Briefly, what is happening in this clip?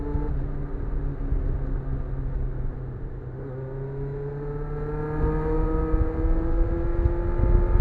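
Kawasaki Ninja motorcycle engine through a Norton muffler, heard from the saddle with wind on the microphone.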